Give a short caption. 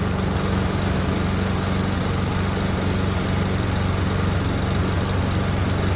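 Single-cylinder four-stroke Briggs & Stratton Classic engine on a rotary push lawnmower, running steadily and evenly. The carburettor and air filter have just been cleaned to cure rich running, and the engine now runs smoothly.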